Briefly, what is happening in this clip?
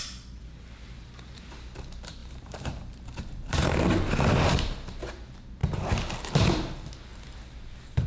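A cardboard shipping box being opened by hand: a series of knocks and scrapes on the taped cardboard.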